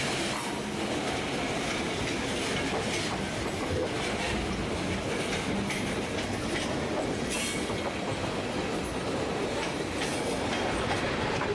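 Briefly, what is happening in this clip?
Freight train cars (covered hoppers and tank cars) rolling past: a steady rumble and rattle of steel wheels on the rails, with clacks over the rail joints.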